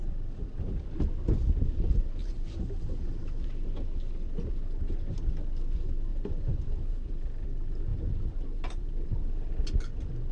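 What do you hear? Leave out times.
Steady low rumble of a small boat on open water, broken by scattered short knocks and clicks.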